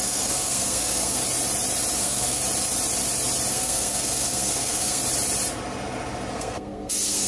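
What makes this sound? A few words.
spray gun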